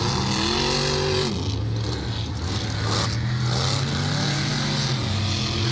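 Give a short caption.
Monster truck engines idling with a deep, steady sound.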